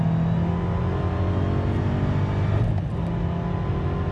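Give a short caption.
Dodge Challenger Hellcat's supercharged 6.2-litre V8 at full throttle, heard from inside the cabin as the car accelerates hard.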